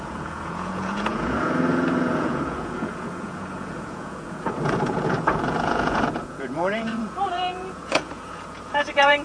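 Triumph TR7's engine heard from inside the car, running low and rising then falling in pitch about one to two seconds in as the car moves off slowly. People talk over it in the second half.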